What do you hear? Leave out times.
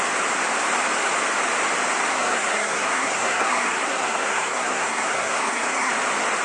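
Steady rain falling and hitting a roof, an even hiss with no let-up.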